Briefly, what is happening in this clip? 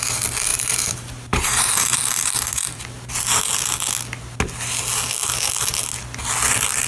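Packed sand crunching as a rod presses down into a mound of it on a mirror.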